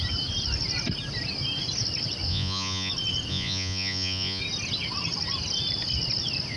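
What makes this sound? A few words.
insects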